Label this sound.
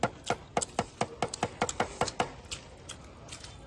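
chewing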